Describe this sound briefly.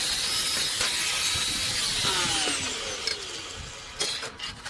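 Angle grinder with an abrasive cut-off wheel cutting through steel square tube.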